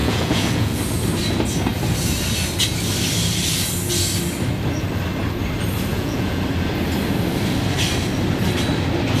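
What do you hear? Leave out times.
A train rolling past on the track for the whole stretch: a steady rumble of wheels on rail, with irregular clicking from the rail joints and brief high squeaks from the wheels now and then.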